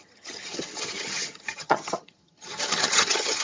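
Paper and packaging rustling and crackling as a parcel is unwrapped by hand, in two stretches with a sharp click about two seconds in.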